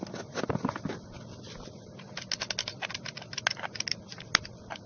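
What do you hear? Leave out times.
Small stones clicking, knocking and scraping on a cardboard box lid as gloved hands set them down and shuffle them into place.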